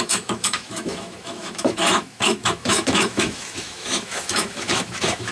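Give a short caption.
Hands working the fittings of a wall-mounted geothermal pump unit: irregular clicks, knocks and rubbing, with a few sharper knocks.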